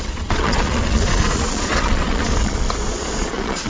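Wind rushing over an action camera's microphone, with the rumble of mountain bike tyres rolling over a gravel trail.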